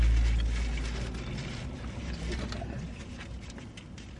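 A deep low rumble, loudest at the start and fading away over the next few seconds, under a faint hiss with scattered small clicks and rustles.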